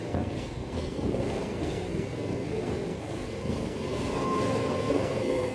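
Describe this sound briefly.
Suburban electric multiple-unit local train passing close by at speed: a steady rumble and rattle of wheels and coaches on the track.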